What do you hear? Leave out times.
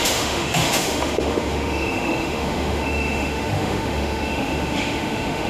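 Automatic can seamer and factory machinery running with a steady hum. A few sharp metallic clunks come early on.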